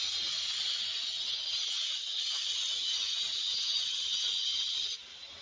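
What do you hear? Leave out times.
Handheld power cutter cutting into the floor along the marked outline of a floor-spring recess: a steady, high-pitched grinding in three long passes.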